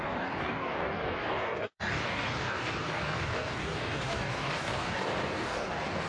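Loud, steady jet noise from JASDF F-15 twin-engine fighters flying past. The sound cuts out completely for a split second about two seconds in.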